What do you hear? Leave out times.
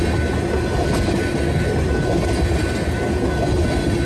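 Tank cars of a crude oil freight train rolling past close by: a steady heavy rumble with repeated clicks of wheels over rail joints and a thin, steady high ring from the wheels.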